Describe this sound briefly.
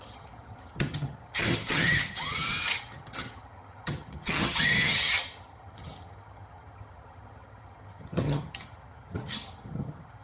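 Cordless drill-driver with a socket running in two bursts, its motor pitch rising and bending as it spins out the bolts that hold a wiper motor to the wiper transmission linkage.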